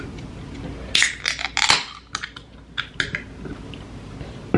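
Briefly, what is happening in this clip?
An aluminium sparkling water can being opened.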